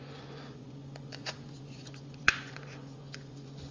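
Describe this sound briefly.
Soft handling noise of wires being pushed through a trolling motor receptacle's rubber seal and its plastic parts being turned in the hands: light rustling and a few small clicks and knocks, over a steady low hum.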